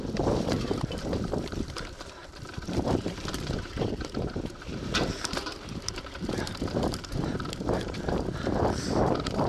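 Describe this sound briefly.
Wind buffeting the microphone over the crunch and rattle of tyres rolling along a wet gravel track, with many short knocks.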